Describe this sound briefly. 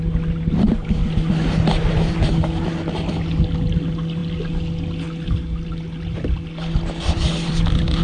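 Small electric trolling motor on a canoe's stern humming steadily as it pushes the canoe along.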